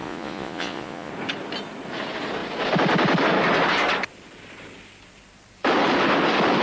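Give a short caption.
Gunfire in a shootout.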